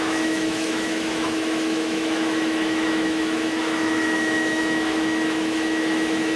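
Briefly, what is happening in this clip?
Vacuum cleaner running steadily, its hose nozzle drawn over a carpeted workbench to pick up scraps of old chair cane, with a constant pitched whine over the rush of air.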